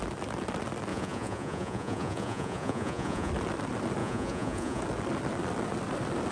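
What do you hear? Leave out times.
Heavy rain falling steadily, a dense even hiss of drops.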